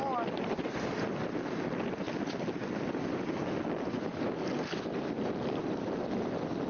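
Steady wind rushing over the microphone, with the sea's wash beneath it.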